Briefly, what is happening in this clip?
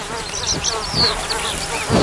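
Lion cubs pawing and nosing a hard-shelled boulder camera: a few knocks on the shell and two short wavering calls, over insects chirping in quick repeated high notes.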